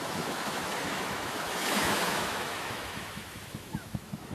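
Small waves washing in over shallow water at the shore, swelling to a peak about two seconds in and then ebbing. A few soft low thumps near the end.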